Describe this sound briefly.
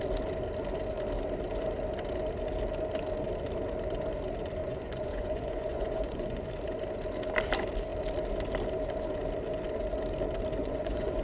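Riding noise of a bicycle rolling along an asphalt lane, picked up by a camera mounted on the bike: a steady rumble of tyres and wind with a constant hum. One sharp knock stands out late on, like the bike jolting over a bump.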